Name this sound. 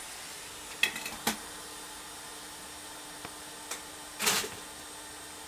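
hot air station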